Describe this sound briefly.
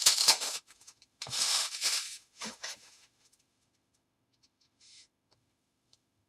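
Foil hockey-card pack wrappers (Upper Deck Trilogy) being torn open and crinkled by hand.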